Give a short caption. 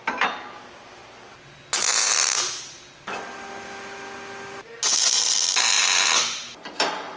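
Metalworking shop sounds in quick succession.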